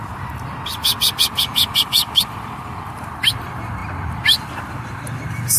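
Small birds chirping: a rapid run of short, high chirps, about eight a second, then two single calls that slide downward in pitch, over a low background rumble.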